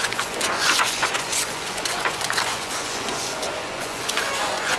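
Sheets of drawing paper being handled and shifted on a desk: faint rustling with scattered light ticks and taps.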